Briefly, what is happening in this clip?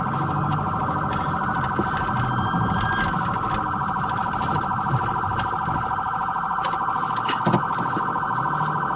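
Police car siren sounding a fast, steady warble, with a lower rising-and-falling tone sweeping in now and then and a few sharp knocks.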